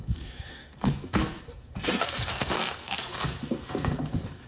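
Cardboard box knocked and scrabbled in as a cat jumps into it: a few sharp knocks, the loudest about one and a half seconds in, then a couple of seconds of scraping, crinkling cardboard.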